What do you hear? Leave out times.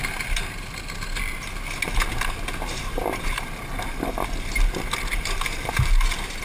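Dirt bike riding rough singletrack: a faint steady engine hum under scattered knocks and rattles from the bike over the ground.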